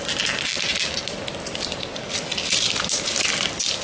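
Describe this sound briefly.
Soft slime with bead sprinkles squeezed and stretched by hand, giving quiet, irregular sticky crackles and small pops.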